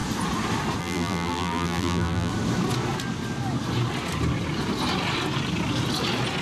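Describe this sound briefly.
Children's caterpillar kiddie ride turning, its cars rolling past close by with a steady low rumble, and people's voices around it.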